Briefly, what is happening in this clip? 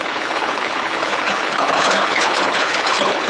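Steady rain pattering.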